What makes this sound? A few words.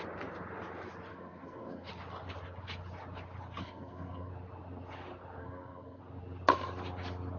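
pickleball paddle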